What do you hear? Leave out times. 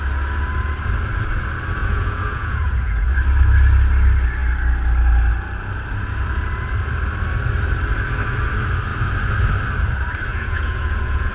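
Go-kart running at racing speed, heard from onboard: its motor note glides up and down in pitch through the corners over a steady low rumble.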